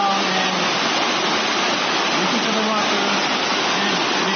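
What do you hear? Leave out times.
Steady rushing of a small waterfall pouring into a rock pool, even and unbroken throughout.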